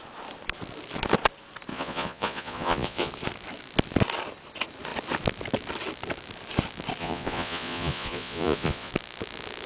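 Handling noise: plastic packaging crinkling with many irregular clicks and knocks as the tripod and camera are moved about, over a steady high-pitched whine that drops out briefly in the middle.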